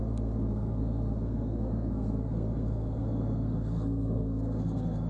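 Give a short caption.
Steady engine and road rumble heard from inside a moving vehicle.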